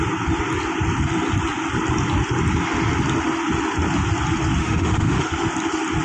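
Petrol pouring steadily from a large plastic bottle through the filler-neck strainer into a Royal Enfield Bullet motorcycle's fuel tank.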